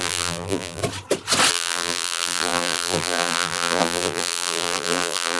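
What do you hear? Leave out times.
Hand trowel scraping and rubbing across damp sand-cement floor screed, a gritty scraping in repeated strokes with brief pauses.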